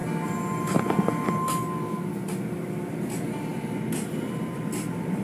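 Automatic car wash machinery running, heard from inside the car: a steady mechanical rumble with regular hissing swishes about every second, and a few knocks around a second in.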